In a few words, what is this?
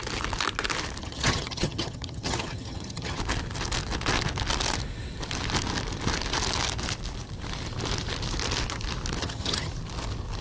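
plastic wrap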